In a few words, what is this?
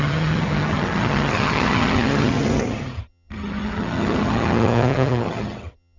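car engine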